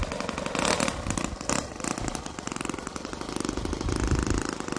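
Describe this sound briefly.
Small engine of a radio-controlled model airplane running on the ground.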